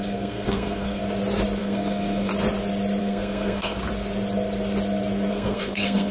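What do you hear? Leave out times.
A utensil stirring noodles in a stainless steel pot.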